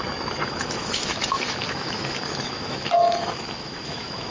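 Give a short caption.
A spatula stirring and scraping wet greens in a sauce in a wok.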